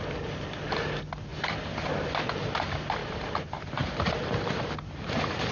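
Footsteps and rustling through forest undergrowth as several people move through leaves, ferns and branches, with irregular short crackles and knocks.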